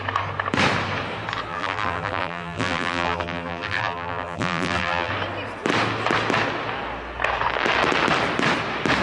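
Fireworks display: a string of booms about every one to two seconds, each trailing off, then a burst of quick crackling near the end.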